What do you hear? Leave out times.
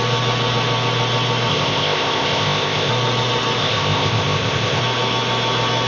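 Metal lathe running steadily with a constant hum and whine while a lathe tool takes a cut on the back face of a spinning aluminium idler wheel.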